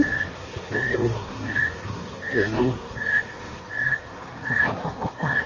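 A bird in the trees repeating a short, high, whistled two-part note about every three-quarters of a second, with brief soft voice-like sounds underneath; the loudest of these comes just after the start.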